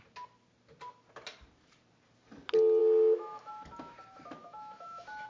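Corded landline telephone: a few faint short beeps, then the dial tone sounds loudly for about half a second, two and a half seconds in, and is followed by a quick run of touch-tone keypad beeps as a number is dialled.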